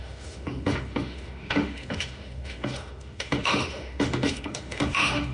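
Boiled potatoes, carrots, peas and capsicum being mashed by hand in an aluminium pressure cooker, the masher knocking and scraping against the metal pot in irregular strokes, with two louder clanks about four and five seconds in.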